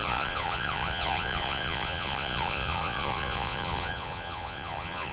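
Several emergency-vehicle sirens sounding at once, their fast up-and-down yelps overlapping, over a steady street din.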